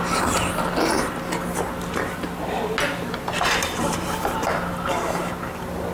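Chewing and mouth sounds from eating a piece of boiled chicken, then a few sharp clicks of chopsticks against porcelain bowls between about two and a half and four and a half seconds in, over a faint steady hum.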